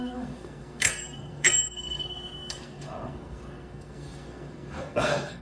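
Bicycle bell on a Bicing shared bike rung twice, about a second in: two bright dings half a second apart, each with a ringing tail. A short noisy rush follows near the end.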